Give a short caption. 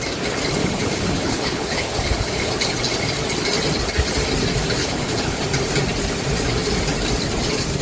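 Steady rain falling: an even hiss of water.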